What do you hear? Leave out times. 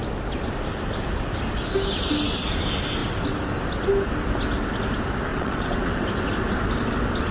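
Forest ambience.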